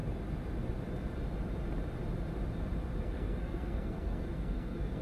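Steady low rumble of flight-deck noise in a Boeing 747 on final approach: air rushing past the cockpit and the engines running at approach power, with no distinct tones or knocks.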